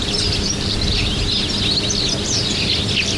village's soundscape and humming electrical substation